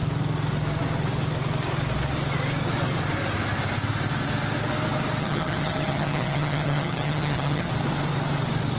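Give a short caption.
Steady drone of vehicle engines with road noise on a gravel road, as a loaded Mitsubishi Fuso self-loader truck runs close by.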